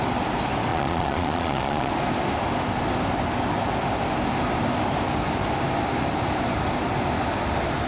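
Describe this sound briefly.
Steady interior drone of a double-decker bus driving through a road tunnel: engine and tyre noise with a faint steady whine, unchanging throughout.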